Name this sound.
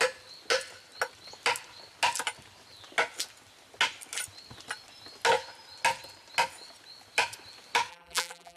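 knife chopping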